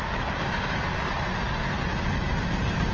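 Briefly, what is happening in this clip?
Freight train of loaded-length hopper cars rolling past at speed: a steady, loud rumble and clatter of steel wheels on rail that holds unbroken.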